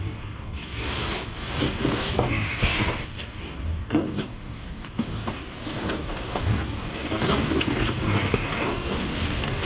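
Plastic bags and flattened cardboard crinkling and scraping as gloved hands dig through them, an irregular run of crackles starting about a second in.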